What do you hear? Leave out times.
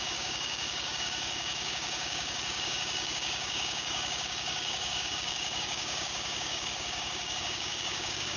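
Large band sawmill running steadily as a long teak beam is fed through the blade. A constant droning hum with a fine, even low pulse carries a steady high whine over it.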